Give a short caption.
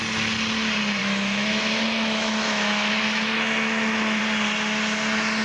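Turbocharged diesel engine of a super stock/pro stock pulling tractor at full throttle dragging a weight-transfer sled.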